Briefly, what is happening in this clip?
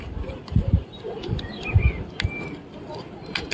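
Sharp plastic clicks from handling a pen-style electric screwdriver.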